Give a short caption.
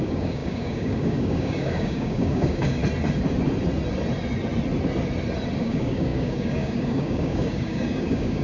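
Empty coal hopper cars of a freight train rolling past: a steady rumble of steel wheels on the rails with a clickety-clack over the rail joints, swelling louder a few times.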